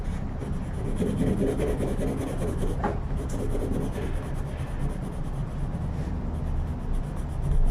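Pencil scribbling on paper, faint and continuous, as a small area (a drawn dog's nose) is coloured in with back-and-forth strokes. A soft low bump is heard near the end.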